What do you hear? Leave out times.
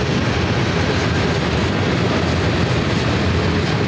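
Freight cars of a long manifest freight train rolling past at speed: a steady rumble of steel wheels on the rails.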